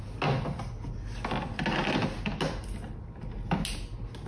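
Light knocks and clatter of a LiFePO4 battery pack being set down into a plastic crate, with its cables shifting; a few separate knocks, the clearest about half a second in.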